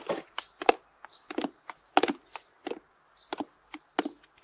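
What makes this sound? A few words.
footsteps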